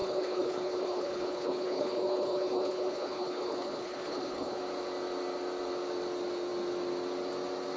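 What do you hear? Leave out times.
Electric pressure washer's motor and pump running steadily while spraying down the air conditioner's coil and fan.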